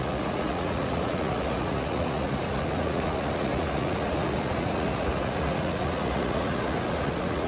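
A steady, even rush of water, with no breaks or separate splashes.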